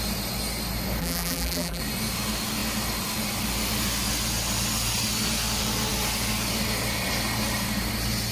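Gas-heated continuous frying machine running with its burner lit while its mesh belt conveyor is raised by the lifting mechanism: an even, steady rushing noise over a low hum that does not change.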